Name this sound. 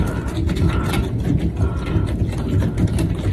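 spinner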